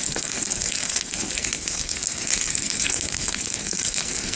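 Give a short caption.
Bonfire of dry branches and brush crackling, with frequent irregular sharp pops.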